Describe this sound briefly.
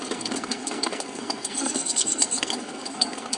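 Potter's wheel spinning with a steady, rapid mechanical rattle while wet clay is thrown on it. A few short spells of high chirping come and go over it.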